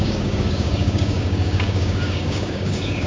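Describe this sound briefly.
Steady low hum, like a distant running engine.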